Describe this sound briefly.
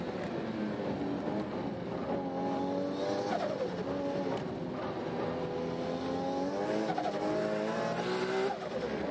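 Toyota Altezza with a swapped-in Nissan RB26 2.6-litre twin-cam straight-six and a single T04Z turbo, heard from inside the cabin under hard track driving. The revs climb and fall repeatedly as it accelerates, shifts and lifts for corners.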